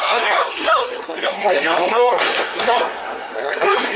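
Voices talking indistinctly in the background, with one sharp knock about two and a half seconds in.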